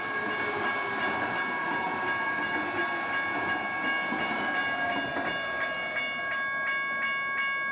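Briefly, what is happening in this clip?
Calgary C-Train Siemens S200 light rail train running along the track with a steady rumble and wheel noise, road traffic alongside.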